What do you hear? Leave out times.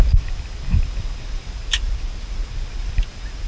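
Scattered knocks and clicks of a fishing rod and gear being handled in a small boat, over a steady low rumble.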